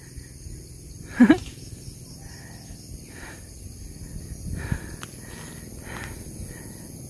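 Steady high-pitched drone of insects in tropical forest. About one and a half seconds in, one short, loud voice-like call drops quickly in pitch.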